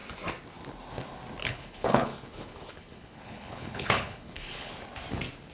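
Tarot cards being handled on a table: the fanned deck gathered up, giving soft sliding and tapping with a few sharper knocks, the loudest about one and a half and three and a half seconds in, and a single card laid down near the end.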